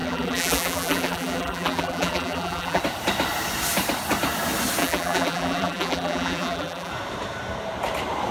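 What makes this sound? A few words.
train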